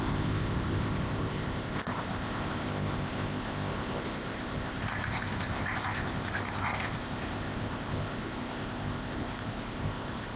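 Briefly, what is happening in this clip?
Water rushing and cascading down flooded stone steps below a waterfall: a steady rush.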